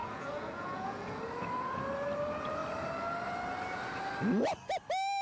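Solar Eclipse 2.0 electric dirt bike accelerating hard from a standstill: its motor whine climbs steadily in pitch over wind and tyre noise. Near the end a loud shout cuts in.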